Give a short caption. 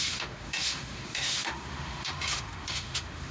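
Metal ladle and spatula stirring and tossing noodles in a large shallow steel pan, sharp clinks and scrapes against the pan at irregular intervals with a hiss of frying, over a steady low hum.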